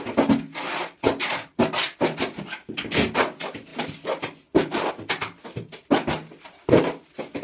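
Irregular scraping and rubbing strokes of cement mortar being worked for floor tiling, one stroke after another with short gaps, echoing a little in a small tiled room.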